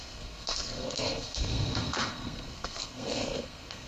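Light, scattered clicks and taps of hard plastic being handled on a table: a UV nail lamp being lifted off and moved aside and a clear plastic resin mould tray being touched, with the sharpest click a little after two seconds in.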